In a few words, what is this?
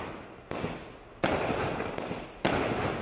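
firework cake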